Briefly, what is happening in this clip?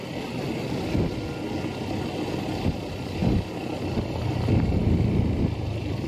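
Yamaha FZ v3 motorcycle's single-cylinder four-stroke engine running at low speed while riding over a bumpy dirt path, with a few thumps from the rough ground.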